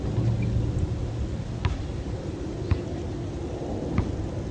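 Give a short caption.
Basketball bouncing on a concrete court.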